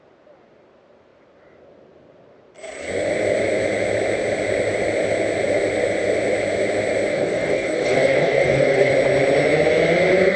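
Quadcopter motors and propellers spin up abruptly about two and a half seconds in and then run loud and steady with a whine. The pitch rises about seven and a half seconds in as the throttle is raised for lift-off.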